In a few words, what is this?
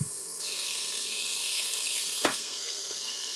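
frying bacon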